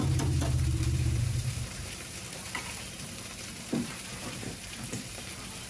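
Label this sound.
vehicle engine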